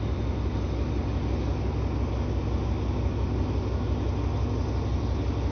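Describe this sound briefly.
Steady low diesel engine rumble.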